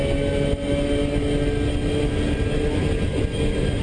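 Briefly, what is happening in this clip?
Car engine heard from inside the cabin, revving and pulling up through the revs.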